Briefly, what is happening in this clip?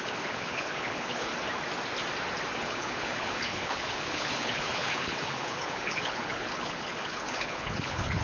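Steady heavy rain.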